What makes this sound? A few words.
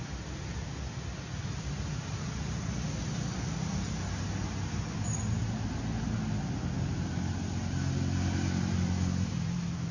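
vehicle engine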